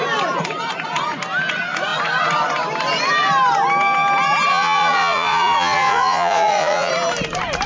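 Many high-pitched children's voices yelling and chanting over one another: a youth baseball team shouting cheers, with long held calls and quick rising and falling shouts.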